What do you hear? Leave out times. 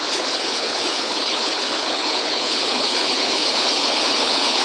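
Steady rushing noise of vehicles driving through muddy floodwater on a road, water churning around tyres along with engine noise.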